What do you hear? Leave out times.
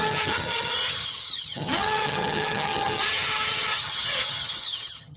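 Electric drill boring into a concrete floor, in three runs.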